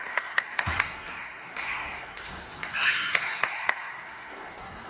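Table tennis ball bouncing, a quick run of sharp ticks about four a second, ending with a thud about a second in. After a short squeak, a rally starts with a few single ball strikes on bat and table.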